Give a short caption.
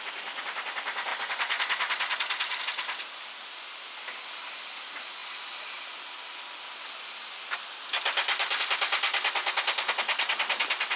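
Excavators working on a rocky slope: a fast, even, rhythmic mechanical clatter.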